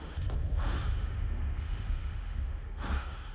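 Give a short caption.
A person panting hard, with about four heavy gasping breaths, as when running and out of breath, over a deep low rumble.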